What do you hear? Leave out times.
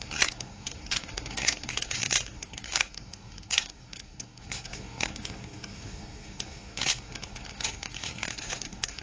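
A 3x3 Rubik's cube being turned fast by hand in a timed solve.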